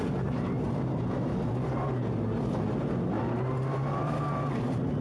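Rally car engine heard from inside the cabin, its pitch rising and falling as the driver works the throttle through the stage, over steady road noise, with a few sharp knocks near the end.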